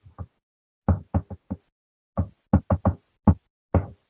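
A stylus tapping on an iPad's glass screen during handwriting: about a dozen short knocks in irregular little clusters.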